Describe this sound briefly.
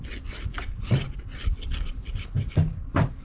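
Wooden beehive frame being handled and rubbed against a hive lid: irregular scraping and light knocks of wood.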